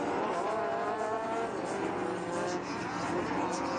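Short-course off-road race trucks' engines racing around a dirt track, several engines at once, their pitch rising and falling as they rev up and back off through corners and jumps.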